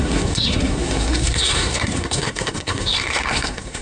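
Gloved hands handling a plastic fuel filter housing and its rubber seal ring: scattered light clicks with rubbing and rustling.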